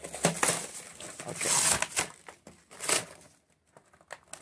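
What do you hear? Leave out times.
Packaging of a boxed toy train being pulled and torn open by hand.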